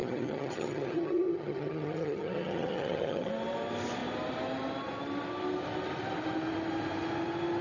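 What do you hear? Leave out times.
Siemens VAL 208 NG rubber-tyred automatic metro train heard from on board.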